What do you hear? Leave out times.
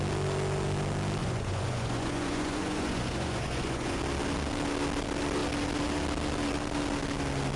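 Suzuki SV650's 90-degree V-twin engine at racing speed, its revs climbing and dropping again and again through gear changes and corners, over heavy wind rush on the microphone.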